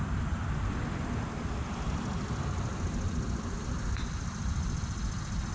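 A golf club strikes the ball once about three and a half seconds in: a single sharp click. A steady low outdoor rumble runs underneath.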